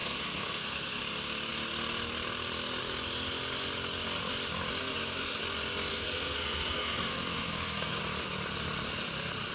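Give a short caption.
Briggs & Stratton LO206 single-cylinder four-stroke kart engine at racing speed.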